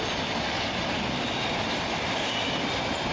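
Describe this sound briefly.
A long freight train of tank cars, flatcars and boxcars rolling past: a steady rumble and rattle of steel wheels on the rails.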